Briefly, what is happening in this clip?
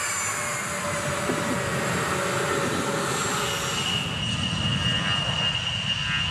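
A-10 Thunderbolt II's TF34 turbofan jet engines running on the flight line: a loud, steady rush with high whining tones.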